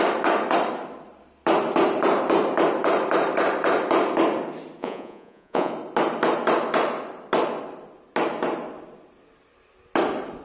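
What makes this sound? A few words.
tapping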